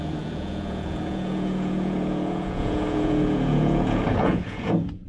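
Electric drill with a 5.5 mm bit running steadily as it bores a hole through the van's sheet-metal bodywork for the awning mounting plates. Its pitch falls as it stops about five seconds in.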